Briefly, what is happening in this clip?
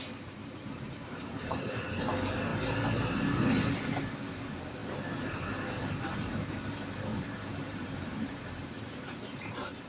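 Bus engine running with steady low road rumble inside the driver's cab while driving.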